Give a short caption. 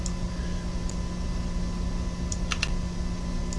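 A handful of sharp, scattered clicks from a computer keyboard and mouse.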